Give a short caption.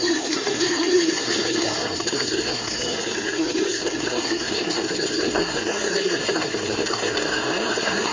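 Water swirling in a whirlpool as it drains down a hole, a steady rushing and gurgling.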